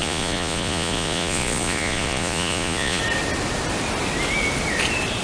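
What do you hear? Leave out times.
Small birds chirping and whistling in short calls throughout, over a steady background hiss, with a few faint ticks.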